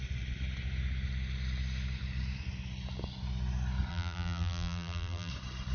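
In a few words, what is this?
tractor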